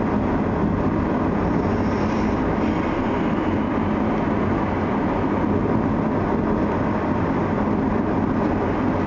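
Steady rumble of a moving car's tyres and engine heard from inside the cabin, with no sudden sounds.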